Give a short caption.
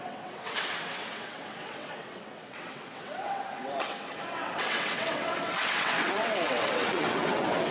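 Live ice hockey heard from the stands: scattered shouts and voices from spectators over sharp knocks of sticks and puck and thuds against the boards.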